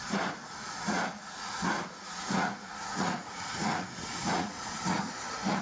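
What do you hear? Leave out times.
BR Standard Class 5 steam locomotive 73129, with Caprotti valve gear, starting away.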